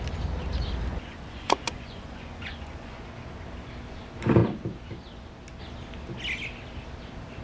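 Outdoor ambience with birds chirping now and then. A low wind rumble cuts off about a second in, two sharp clicks follow, and near the middle comes a knock of plastic pesticide bottles being handled on a wooden railing.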